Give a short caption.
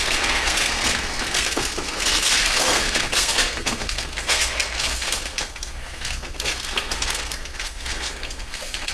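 Irregular crackling and rustling of the paper cover on an exam table as a leg in a cast is shifted and handled.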